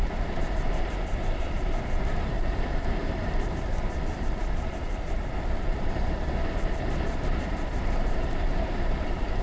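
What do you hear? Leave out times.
Wind buffeting on a camera mounted on a moving motorbike or similar vehicle, a continuous low rumble with a steady engine running beneath it.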